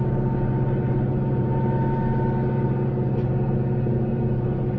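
Branson 5520CH tractor's diesel engine running steadily under load while its PTO drives a Titan rotary cutter through tall grass. There is a low steady drone with a steady high whine over it.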